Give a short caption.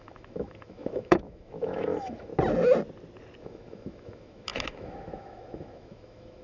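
Irregular knocks, clicks and thuds of gear being handled in a pedal kayak, with a few louder scuffling bursts.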